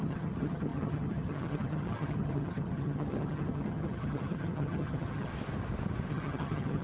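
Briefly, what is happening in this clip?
Kominato Railway KiHa 200 diesel railcar running along the line, heard from inside the car: a steady rumble of engine and wheels with a few sharp clicks.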